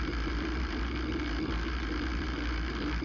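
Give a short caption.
Wind rushing over the microphone of a bike-mounted camera on a fast road-bike descent, with a steady deep rumble from the rough road shaking the bike and camera mount.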